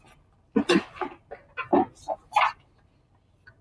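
A red plastic classroom tray being fetched and handled: a few short, scattered knocks and rattles in the first three seconds, then quiet.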